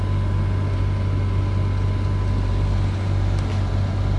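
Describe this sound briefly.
Window air conditioner running: a steady low hum under an even rush of fan air, with a faint high tone held throughout.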